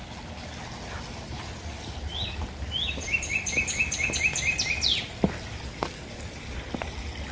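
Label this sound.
bird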